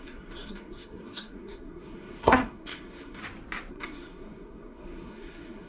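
Dematting tool and brush working through a cavoodle's matted ear fur: a series of short scratchy strokes, with one louder knock about two seconds in.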